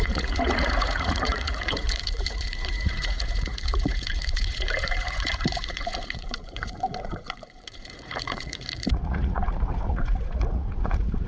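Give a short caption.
Underwater sound on a coral reef.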